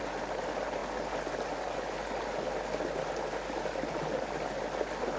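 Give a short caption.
Running water swirling in a steady, continuous rush, with a few faint clicks.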